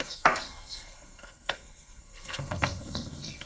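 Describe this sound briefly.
Clicks, knocks and rubbing from a mixer grinder's plastic body and its old power cable being handled and pulled out.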